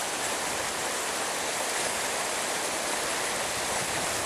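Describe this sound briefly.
Steady rush of creek water pouring over a small ledge rapid and churning into white water, with the creek running higher than normal.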